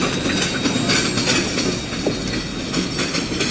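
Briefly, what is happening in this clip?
Tank cars of a freight train rolling past on jointed rail with a rumble and clickety-clack, fading slowly as the train pulls away.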